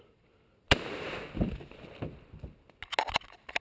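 A single blast from a Browning BPS pump-action shotgun firing 00 buckshot about a second in, its echo dying away over the next second or so. A quick run of sharp clicks follows near the end.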